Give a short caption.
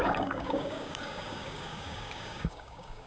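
Scuba diver breathing through a regulator, heard underwater: three long gurgling rushes of exhaled bubbles, with quieter inhalations between them.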